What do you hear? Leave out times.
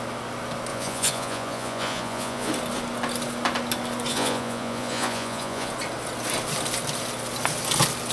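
Soft rustling and scattered light clicks of an artificial Christmas tree's branches and ornaments as a cat climbs and moves about inside it.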